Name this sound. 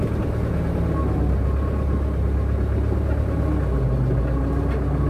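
vehicle engine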